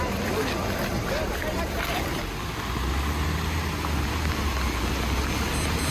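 Steady rushing noise of a fast-flowing river close by, with a low engine hum that comes up about two and a half seconds in.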